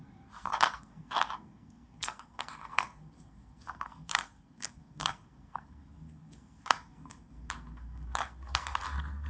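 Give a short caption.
Thin 3D-printed plastic puzzle pieces being pulled apart and set down on a cutting mat: light, irregular clicks and taps with a little soft rustling of handling.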